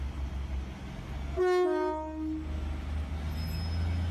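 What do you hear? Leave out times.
Class 153 diesel multiple unit approaching, its engine rumble building steadily as it nears.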